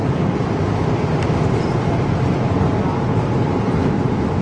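Steady cabin noise of a jet airliner in flight, engines and rushing air making an even low rumble with a hiss above it.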